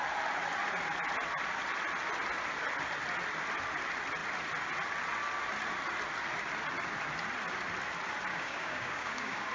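Theatre audience applauding steadily, a sustained ovation that does not let up.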